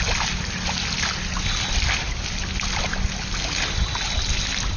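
Water splashing and dripping as a hand sweeps through shallow river water while a cast net is drawn in, a run of irregular small splashes that stops just before the end.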